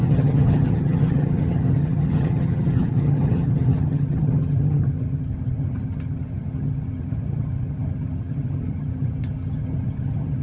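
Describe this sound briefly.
Shinkansen train running, heard from inside the passenger cabin.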